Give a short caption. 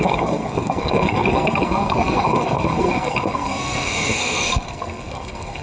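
Scuba regulator breathing of the diver carrying the camera.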